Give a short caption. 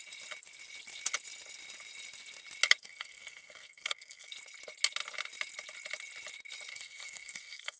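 Hands kneading flour dough for dumplings in a white baking dish: faint squishing.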